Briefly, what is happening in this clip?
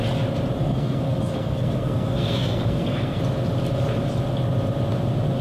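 Steady low room hum with a thin steady tone above it, and a few faint clicks and taps.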